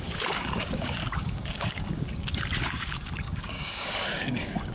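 Wind rumbling on the microphone, with water sloshing and splashing as a person wades in shallow water and handles a fish at the surface.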